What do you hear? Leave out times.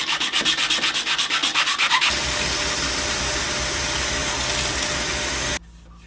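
Abrasive paper on a wooden block sanding the face of a metal disc as it spins in a lathe.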